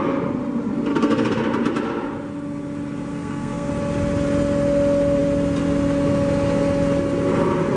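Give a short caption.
Refuse trailer's hydraulic system running with a steady, even-pitched hum, with a few metallic clanks from the moving steel panel and ram.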